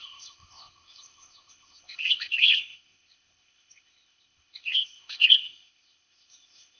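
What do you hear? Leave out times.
Sooty-headed bulbuls (kutilang) calling.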